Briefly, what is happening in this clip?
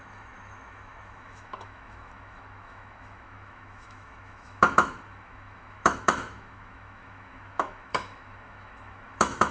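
Scattered knocks and clinks of kitchen utensils against a large stainless steel cooking pot: single taps early on.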